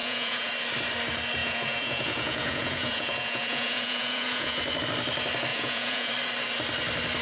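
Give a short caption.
Electric hand mixer running steadily at a constant speed, its beaters mixing pound cake batter in a metal bowl.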